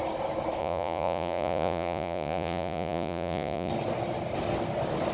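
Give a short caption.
Bakerloo line 1972 Stock tube train pulling away from a station and running through a tunnel, heard from inside the carriage.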